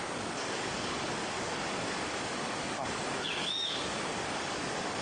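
A single brief bird call, a bright arching note about three and a half seconds in, over faint steady outdoor hiss.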